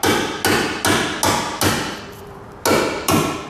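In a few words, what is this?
hammer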